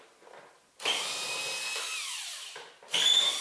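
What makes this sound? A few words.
cordless drill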